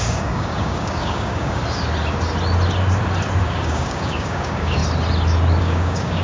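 Outdoor ambience: small birds chirping faintly and repeatedly over a low steady hum.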